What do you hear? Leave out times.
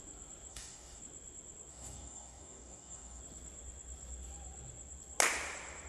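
A few light knocks of feet on a bench as performers step up onto it.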